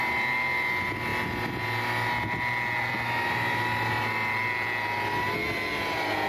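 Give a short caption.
DeWalt rotary polisher running steadily with its pad pressed on a car's paint: a steady motor whine that wavers slightly in pitch now and then.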